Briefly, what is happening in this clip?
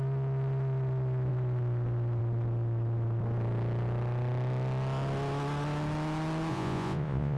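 Subaru Impreza STI's turbocharged boxer four heard through an A.R.T. titanium exhaust, from right beside the tailpipes while driving.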